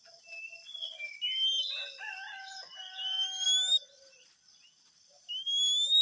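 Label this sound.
magpie-robin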